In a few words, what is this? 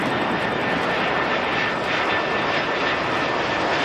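jet airliner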